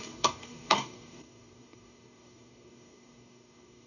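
Three light metallic clicks in the first second as multimeter probe tips touch the speaker cabinet's terminals, then a faint steady hum.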